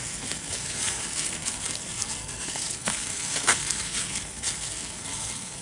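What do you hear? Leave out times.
Plastic bubble wrap crinkling and rustling as it is unwrapped from a carded toy.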